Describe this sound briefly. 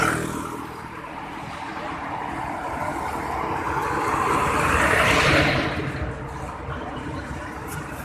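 Road vehicles passing close by.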